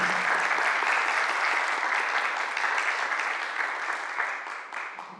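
Audience applause, loud and sustained, fading out near the end.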